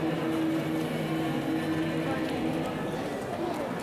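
Murmur of a crowd with scattered footsteps as a processional float is carried slowly along the street; a single voice holds a sung note for the first couple of seconds, then fades.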